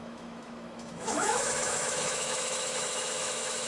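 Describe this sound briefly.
Servo motor and belt drive of a scratch-built 4th-axis indexer on an X2 mini mill, in spindle mode for turning.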